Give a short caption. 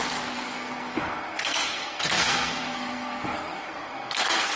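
Aluminium circles handled at a stacking station.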